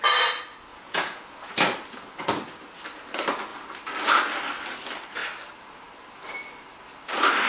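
A series of short clatters and knocks of dishes and metal dog bowls being handled while food is got ready, the loudest right at the start, with a brief metallic ring about six seconds in.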